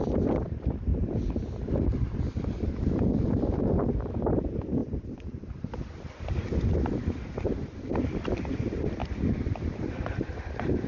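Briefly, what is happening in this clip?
Strong, gusty wind buffeting the microphone: a low, uneven rumble that swells and drops with each gust.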